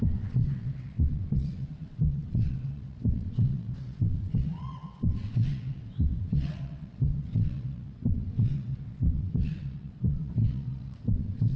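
Recorded soundtrack of a winter guard show played over the arena sound system: a deep, steady pounding beat of about two thumps a second, with little else over it.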